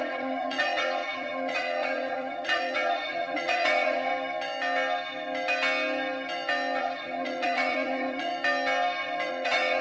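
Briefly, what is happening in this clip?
A peal of three De Poli bronze church bells, tuned to a major scale from C4 and swung electrically in the Friulian manner. The bells start swinging: a single strike opens.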